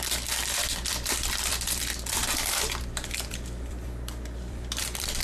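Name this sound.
plastic wrapper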